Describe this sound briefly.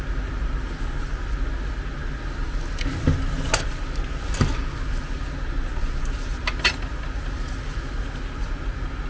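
A steady background hum, with a few light clicks and taps from handling the wires with tweezers.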